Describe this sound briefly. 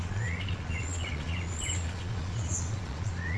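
Male house finch singing: long runs of quick, high warbling notes and rising slurs, with short pauses between phrases, over a steady low hum.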